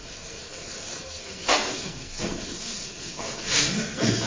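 Cloth duster wiping chalk off a blackboard: a series of rubbing swishes, the strongest about one and a half seconds in and again near the end.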